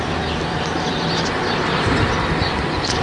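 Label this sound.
birds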